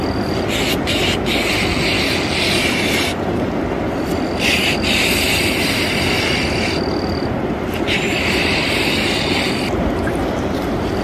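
Steady outdoor wind and river noise, with a thin high tone that comes and goes.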